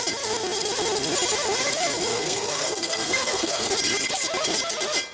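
Pneumatic die grinder with a 36-grit Roloc abrasive disc scouring rust off a steel brake rotor's hat face, a hissing whir whose pitch wavers as the disc is pressed on the metal. It stops suddenly about five seconds in.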